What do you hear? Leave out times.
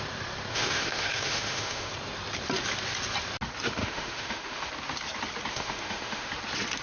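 A hand hoe chopping into dry soil, roots and dead grass.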